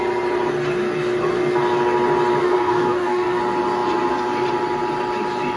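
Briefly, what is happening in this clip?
Emergency Alert System attention signal: the steady two-tone alert tone (853 and 960 Hz) playing from a broadcast radio over hiss.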